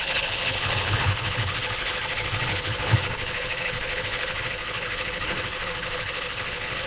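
Electric motor drive of a TR900 Trent 900 turbofan model kit running, spinning the model's fan and compressor and turbine stages with a steady, fast whir.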